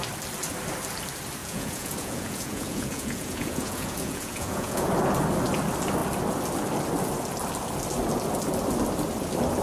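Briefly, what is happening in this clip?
Heavy rain pouring down on leaves and wet paving, with close drops ticking sharply.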